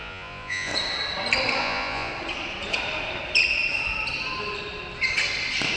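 Badminton rackets striking shuttlecocks in a large hall: a series of sharp hits, about seven spread unevenly over the seconds, each with a short high ring after it.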